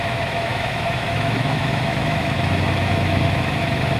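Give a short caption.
Heavy construction machinery engines running steadily at a concrete roadworks.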